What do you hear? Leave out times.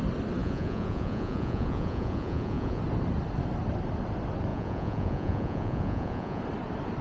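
Steady outdoor background noise, mostly a low rumble with no distinct events.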